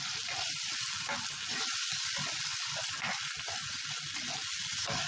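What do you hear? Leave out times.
Onions, bell pepper and tomato paste sizzling in a non-stick frying pan as a wooden spoon stirs them.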